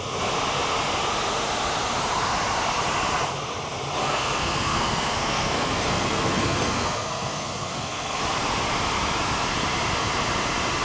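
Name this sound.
gas leak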